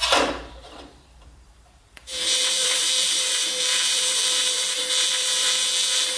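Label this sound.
TIG welder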